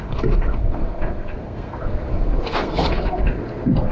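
Scattered light clicks and taps, with a cluster about three seconds in and a low knock near the end, as fishing tackle and a just-landed dogfish are handled. A steady low rumble of wind on the microphone runs underneath.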